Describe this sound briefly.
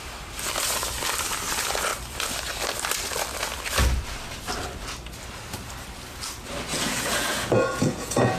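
Scattered knocks and handling sounds of a plastic pitcher on a workbench.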